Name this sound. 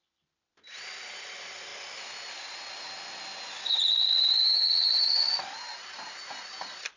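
power drill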